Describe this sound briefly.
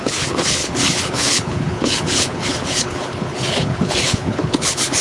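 A hand sanding block with a fresh sanding sheet rubbing in quick, repeated strokes over a painted chipboard box lid, with a few short pauses. It is sanding back antiquing cream to distress the finish.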